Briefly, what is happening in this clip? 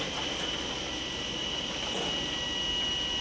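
Dump truck tipping its load of fill: a steady high-pitched whine over the running engine and the hiss of the falling material.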